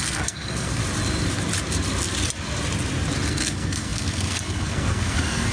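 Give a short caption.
Kitchen scissors snipping crisp grilled baguette, with scattered sharp snips and crunches over a steady low rumble of background traffic.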